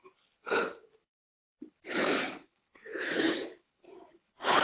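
A woman breathing hard from exertion while holding a forearm plank: four forceful breaths, the middle two longer.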